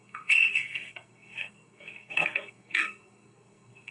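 Clinks and knocks of a water bottle being picked up and handled: a sharp, ringing clink about half a second in, a faint knock, then two more clinks in the second half.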